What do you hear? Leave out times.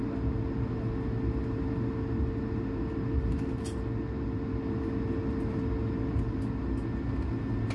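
Cabin noise of an Airbus A220-300 taxiing: its Pratt & Whitney PW1500G geared turbofans running at low taxi power, heard from inside as a steady drone with a held hum and a fainter high whine over a deep rumble. A few faint clicks come through.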